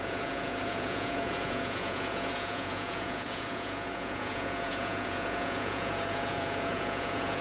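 Farm tractor's diesel engine running steadily under working load, heard from inside the cab, with a steady high whine running over the engine noise.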